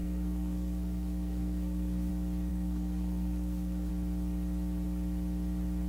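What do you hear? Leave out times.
Steady electrical hum with several fainter overtones and a light hiss, unchanging throughout: the empty soundtrack of silent film footage, with no recorded sound of its own.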